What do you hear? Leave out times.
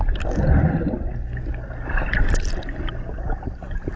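Underwater sound of bubbles and churning water with a low steady hum and scattered clicks and knocks.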